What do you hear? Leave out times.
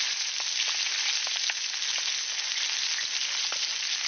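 Sliced onions frying in hot oil in a steel wok-shaped pan.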